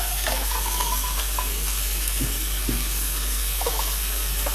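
Meat sizzling steadily on a tabletop electric grill and hotpot. In the first second or so, soda is poured from a can into a glass.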